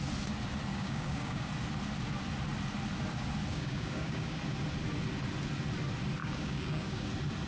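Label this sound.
rumble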